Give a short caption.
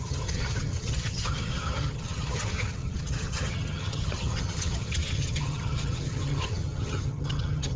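Dry dead leaves, twigs and old stems rustling and crinkling as gloved hands gather them and pull them out of the soil.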